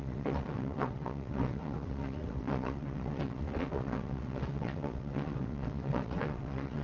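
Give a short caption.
Electrolux tumble dryer running: the turning drum keeps up a steady low hum while the tumbling clothes drop against it in irregular soft knocks and clicks.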